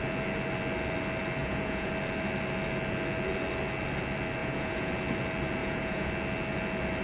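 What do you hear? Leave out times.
TIG welding arc burning steadily on a stainless steel sanitary pipe flange joint: an even hiss with a steady hum.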